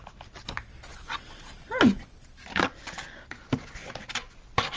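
An animal's short falling whine about two seconds in, among scattered clicks and rustles.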